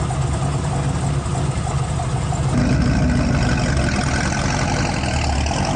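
A car engine idling steadily, a little louder from about two and a half seconds in.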